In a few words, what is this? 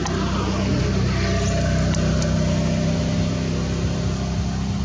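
engine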